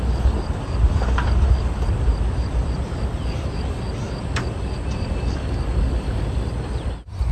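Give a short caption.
Mahindra Thar driving off-road over rough dirt and rubble.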